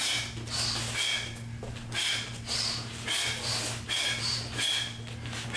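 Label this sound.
breathing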